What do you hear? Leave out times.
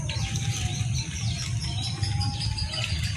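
Small birds chirping, a string of short sweeping calls, over a steady low rumble.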